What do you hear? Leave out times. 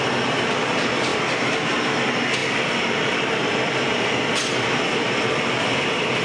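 Glassblowing hand torch running with a steady roar as its flame heats the glass of a large vase.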